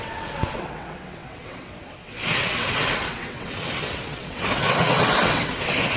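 Skis scraping and hissing over packed, groomed snow as a young skier makes short-swing turns close by. The hiss sets in about two and a half seconds in and swells with each turn, loudest about five seconds in.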